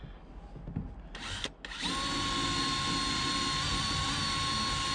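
DeWalt cordless drill spinning a wire brush against a battery cable's terminal clamp, cleaning it to a shine. A brief burst, then about a second later a steady run of about three and a half seconds with a constant whine.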